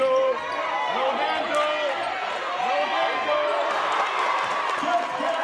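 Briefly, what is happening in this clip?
Basketball game sound in a gym: the ball bouncing on the hardwood court amid players' and spectators' voices echoing in the hall.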